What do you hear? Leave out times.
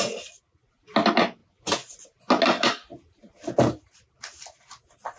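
A zip on a mesh storage pouch pulled open.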